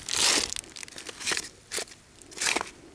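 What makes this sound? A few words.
fire starter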